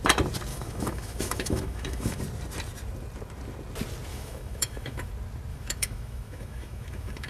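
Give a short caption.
Scattered small metallic clicks and taps of a wrench on a steel brake hard-line fitting being fitted and tightened at the frame bracket, over a low steady hum.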